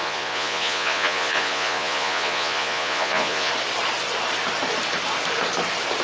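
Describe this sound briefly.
Steady hiss with a few light clicks and taps from handling a plastic olive-oil bottle and a plastic tub of raw steaks, while oil is poured and rubbed onto the meat by hand.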